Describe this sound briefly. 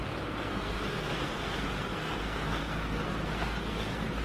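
Off-road 4x4 engine running steadily at low revs while the vehicle wades through deep muddy floodwater, water washing and splashing against the front, heard from inside the cabin.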